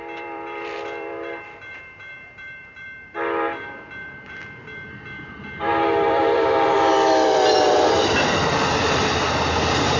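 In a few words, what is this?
train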